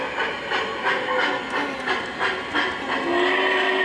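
A model N&W Class J steam locomotive's onboard sound system chuffing steadily, about three chuffs a second, as it runs; a little over three seconds in, its steam whistle starts and is held.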